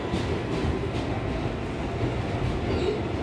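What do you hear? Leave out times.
Inside an R142A subway car: the last low note of the door chime.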